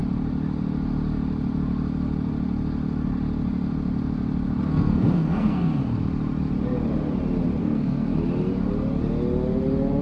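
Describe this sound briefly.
Motorcycle engines idling at a standstill, the nearest being the Triumph Daytona 675's inline three-cylinder.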